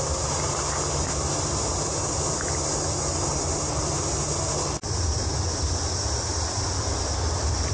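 Distant Boeing 737 jet engines giving a steady low rumble mixed with wind on the microphone, under a steady high buzz of insects. The sound drops out for an instant about four and a half seconds in, and the low rumble comes back louder.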